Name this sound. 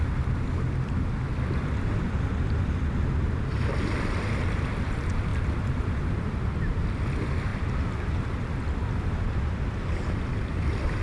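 ambient noise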